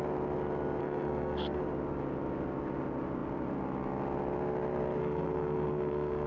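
Motor scooter engine running steadily at cruising speed, heard from on board with wind and road noise underneath. A short high chirp comes about one and a half seconds in.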